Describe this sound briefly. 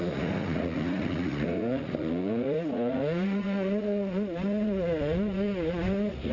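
KTM 125 SX single-cylinder two-stroke motocross engine being ridden hard.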